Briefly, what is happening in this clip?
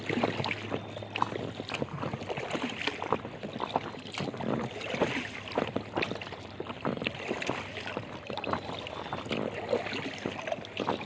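Water splashing and lapping against the hull of an Aqua Marina inflatable kayak under way on choppy river water, with many small splashes throughout.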